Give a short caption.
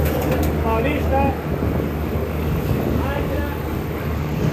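Steady low machine hum and noise at a CNG filling station while a car is being filled, with brief faint voices in the background.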